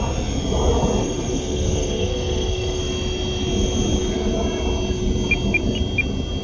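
Steady high whine of electric RC aircraft motors and rotors, over a low wind rumble on the microphone. Four short beeps sound close together near the end.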